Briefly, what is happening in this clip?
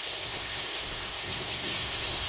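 Gas torch flame hissing steadily while it heats a steel joint for silver soldering, with solder wire fed into the flame.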